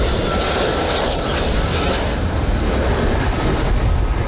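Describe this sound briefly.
Boeing 757 jet airliner flying low on landing approach, its two engines making a steady roar.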